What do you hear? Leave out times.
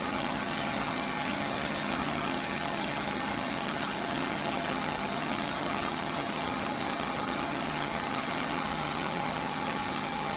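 Portable band sawmill running: its engine drones at a steady speed under a constant high whine, with no change in pitch or level.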